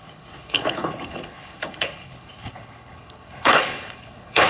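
Metal clanking of hand tools. A large pliers wrench clacks against the rust-seized adjusting nut of an old J.H. Williams wrench as it is gripped and wrenched. A few light clicks come first, then two loud, sharp clanks near the end.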